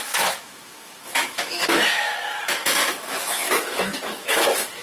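Boxes and other objects being rummaged through and shifted, in a search for a storage box: about six separate knocks and clatters, spread irregularly.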